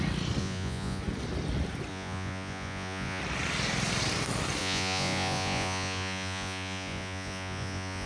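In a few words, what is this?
wind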